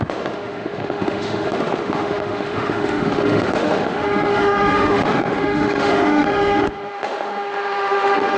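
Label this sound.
locomotive horn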